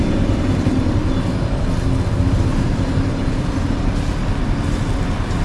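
Steady low rumble of street traffic with a constant hiss of outdoor noise.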